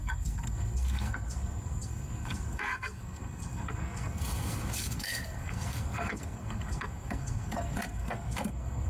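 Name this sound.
starter motor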